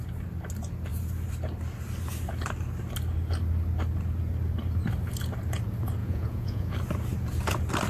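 Someone chewing Haribo Goldbears Sour gummy bears: scattered small mouth clicks over a low steady hum. Near the end the plastic snack bag crinkles loudly.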